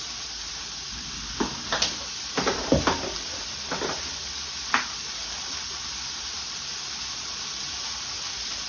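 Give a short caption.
Mixed vegetables sizzling in butter in a frying pan: a steady high hiss, broken by a dozen or so short knocks and clicks as they are stirred and seasoned.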